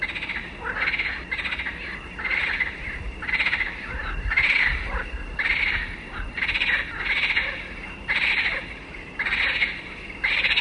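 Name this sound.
animal calls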